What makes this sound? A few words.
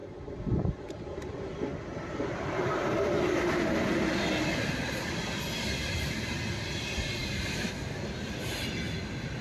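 freight train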